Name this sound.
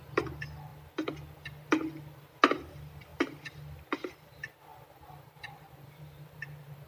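clock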